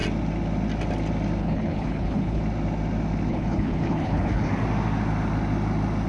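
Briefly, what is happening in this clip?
Kubota mini excavator's diesel engine running steadily.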